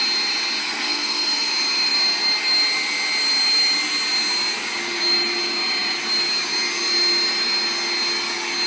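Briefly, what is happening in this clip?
Roomba robot vacuum running as it drives across a hardwood floor: a steady whirring hum with a constant high whine.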